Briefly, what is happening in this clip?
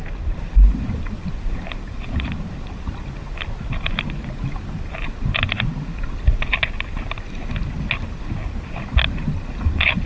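Underwater sound picked up by a GoPro in its waterproof housing: a muffled low rumble of moving water with many scattered sharp clicks and crackles.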